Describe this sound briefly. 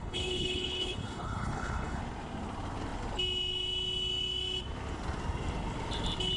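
Motorcycle horn honked repeatedly in about seven short beeps of one steady pitch.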